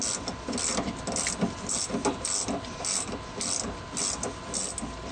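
Ratcheting box-end wrench clicking in quick back-and-forth strokes, about two a second, as it spins the upper nut off a rear shock's shaft.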